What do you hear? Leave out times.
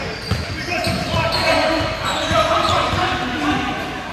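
Basketball game in a gym: a ball bouncing on the hardwood floor among players' and spectators' shouts and chatter, echoing in the large hall.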